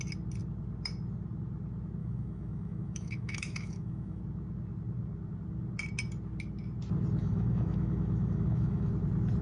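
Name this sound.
hand mixer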